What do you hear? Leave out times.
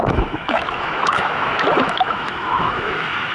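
Sea water sloshing and gurgling around a camera held at the waterline, with splashes and knocks of handling as small waves wash over the microphone.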